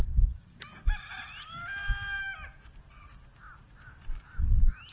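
A rooster crows once, starting about a second in and lasting about a second and a half, fairly faint. Two louder low rumbles on the microphone come at the start and near the end.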